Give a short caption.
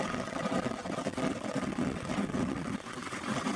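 Steady road and wind rush of a car at highway speed, with the engine note of touring motorcycles riding alongside.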